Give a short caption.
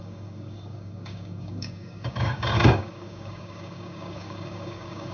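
Steady low hum of a running kitchen appliance.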